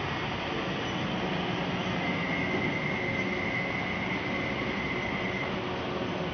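Model railway train running along the track with a steady rolling rumble. A thin high whine joins about one and a half seconds in and lasts a few seconds.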